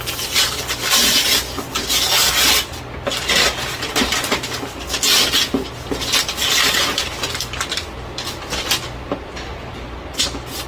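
Paper gift wrapping rustling and crinkling as a present is unwrapped by hand, busiest for the first several seconds, then lighter scattered rustles and taps as the box underneath is handled.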